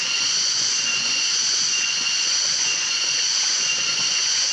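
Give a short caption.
Steady rush of a waterfall and its shallow stream over rocks, with a steady high-pitched drone laid over it.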